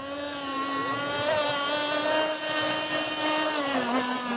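Radio-control speed boat's two-stroke engine running at high revs. Its pitch climbs sharply at the start, holds a steady high note, sags briefly about four seconds in and begins to drop near the end.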